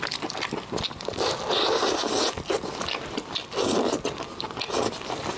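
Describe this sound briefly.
Close-miked eating of saucy braised meat off the bone: rapid wet mouth clicks, smacking and chewing, broken by a few louder, longer biting and sucking noises.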